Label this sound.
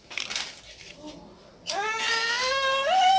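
cry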